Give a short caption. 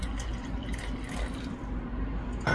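Warm water poured from a glass measuring jug onto dry yeast in a ceramic bowl, a soft steady pour, opening with a sharp clink.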